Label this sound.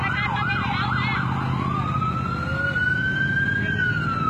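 siren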